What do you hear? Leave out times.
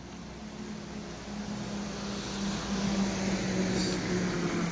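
A motor vehicle passing close by.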